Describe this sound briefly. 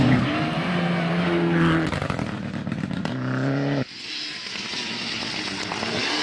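Mitsubishi Lancer Evolution rally car engines at full throttle on gravel. The revs rise and drop with gear changes, with gravel and stones spraying from the tyres.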